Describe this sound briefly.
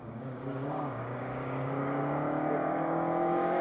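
Ford Escort Mk2 rally car's engine under hard acceleration.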